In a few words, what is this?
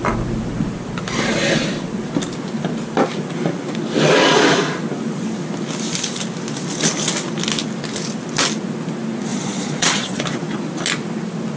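plastic bag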